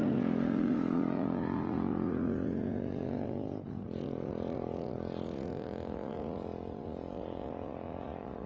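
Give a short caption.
Twin CFM56-3 turbofan engines of a Boeing 737-500 airliner at takeoff power on the runway.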